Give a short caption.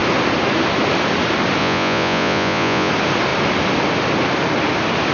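Ocean surf washing against a rocky shore: a steady, unbroken wash of noise with no distinct wave crashes.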